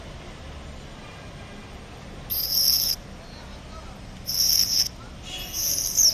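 An insect calling in short high-pitched buzzing bursts, three in all, each about half a second long, starting about two and a half seconds in, over faint steady outdoor background noise.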